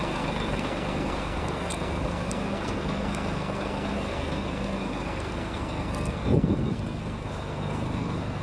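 Scania 8x4 tipper truck's diesel engine idling steadily, with a brief louder noise about six and a half seconds in.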